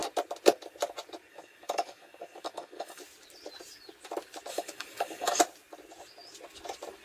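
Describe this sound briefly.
Scattered clicks, taps and light clatter of hand work on a motorcycle's cooling system, as tools and silicone coolant hoses are handled.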